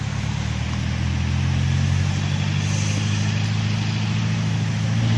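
An engine running with a steady low hum, growing a little louder near the end.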